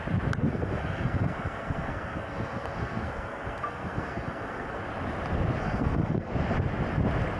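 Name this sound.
wind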